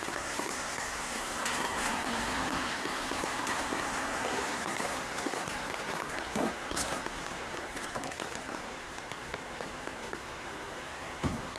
Milano, Italy - Raindrops in the street
raindrops falling from the trees on the umbrella and on parked cars, traffic in the rain
10 November